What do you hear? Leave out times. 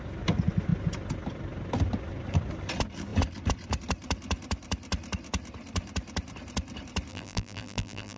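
Old Japanese single-cylinder stationary engine (a Meiki hatsudoki) catching after its flywheel is turned.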